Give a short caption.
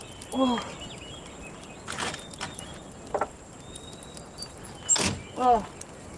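Irregular knocks and clunks.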